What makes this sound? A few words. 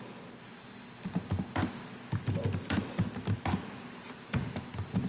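keyboard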